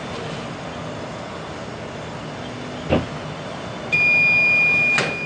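Heat press timer alarm sounding one steady high beep for about a second and a half near the end, signalling that the pressing time is up. A sharp knock comes about three seconds in, and a click during the beep.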